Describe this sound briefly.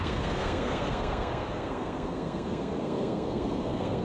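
Strong wind buffeting the microphone over the steady wash of surf breaking on a sandy beach.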